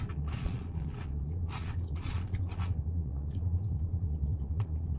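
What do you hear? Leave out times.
Mukbang eating sounds.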